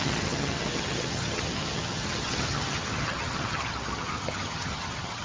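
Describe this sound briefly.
Steady rushing noise of a rain-like weather ambience, with a few faint ticks scattered through it.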